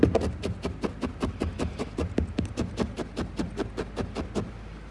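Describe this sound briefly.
Large dry-felting needle stabbing again and again into wool wrapped around a wire armature, tamping it firm.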